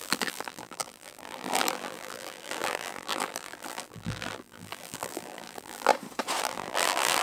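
Cardboard packaging being handled: flaps and inserts scraping and rustling against each other, with scattered light taps and one sharper knock a little before the end.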